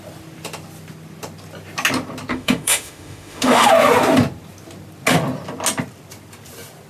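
Handling noises at a guillotine paper cutter: a low steady hum stops about a second in, then scattered clicks and knocks, one longer scraping rustle about halfway through, and a sharp knock about five seconds in.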